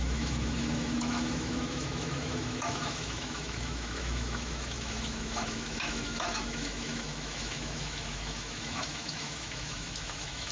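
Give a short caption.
Food sizzling in a frying pan on the stove, with a handful of sharp, brief knocks of kitchen utensils scattered through it.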